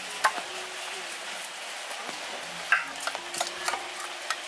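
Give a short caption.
Knives scraping and scaling fresh fish on boards: a steady scratchy hiss with irregular sharp clicks and taps of blades.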